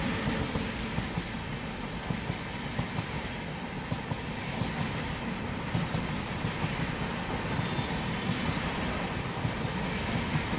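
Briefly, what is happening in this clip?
Long express train of red LHB passenger coaches, hauled by an electric locomotive, rolling past close by: a steady rumble with a regular clatter of wheels over rail joints.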